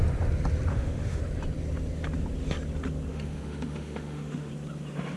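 A boat's motor running with a steady low hum that gradually gets quieter, with a few light clicks over it.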